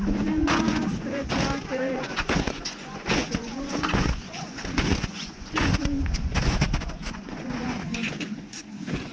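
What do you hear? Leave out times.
Footsteps crunching in snow at a steady walking pace, a short sharp crunch with each step.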